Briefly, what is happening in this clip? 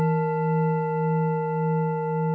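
A struck, bell-like tone rings out and slowly fades, pulsing with a steady slow wobble.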